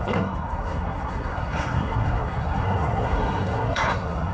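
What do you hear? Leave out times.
Nylon cargo strap webbing being rolled up by hand.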